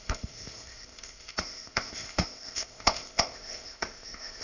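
Chalk writing on a blackboard: about eight sharp taps of the chalk striking the board, roughly every half second, with faint scratching between strokes.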